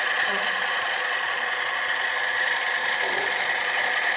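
Steady running noise of an H0 model train carrying an onboard camera along three-rail track: an even whine from the small motor and gearing, over the rattle of the wheels on the rails.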